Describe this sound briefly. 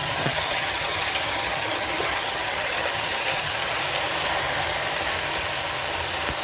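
Stir-fried rice vermicelli and vegetables sizzling steadily in an oiled frying pan over high heat as they are tossed with chopsticks, with a few light clicks of the chopsticks on the pan.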